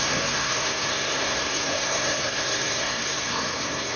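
Milk pouring from a plastic bottle into a hot pot of ghee-roasted vermicelli, hissing and sizzling steadily as it hits the hot metal and slowly dying down.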